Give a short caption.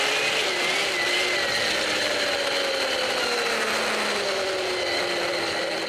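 Snowmobile engine running under way.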